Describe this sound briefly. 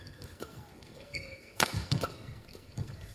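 Badminton rally.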